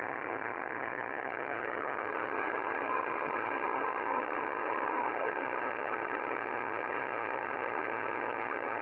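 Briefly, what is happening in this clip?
Icom IC-R8500 communications receiver in upper-sideband mode on the 2-metre downlink of the XW-2C satellite.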